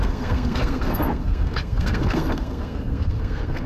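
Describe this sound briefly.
Mountain bike riding fast down dry, rocky dirt singletrack: tyres crunching over dirt and stones, the bike knocking and rattling over bumps all the way, over a steady low rumble.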